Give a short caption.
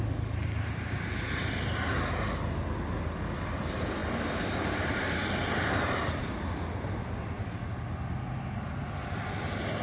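Empty intermodal well cars of a freight train rolling past close by: a steady rumble with the rushing rail noise of steel wheels on the track.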